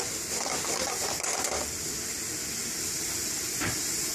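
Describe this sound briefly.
Cauliflower in curry gravy sizzling in an aluminium frying pan on a gas flame.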